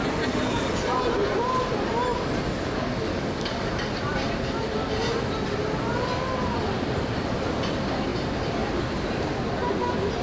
Rua Antônio Carlos - 4-000, R. da Consolação, 0130 - República, São Paulo, Brasil - Antônio Carlos - São Paulo - Brazil
At lunch time, next to Paulista, people walk around and eat. Cars and motorcycles pass by.
Recorded with Tascam DR-40 recorder and Shotgun Rode NTG 2 microphone.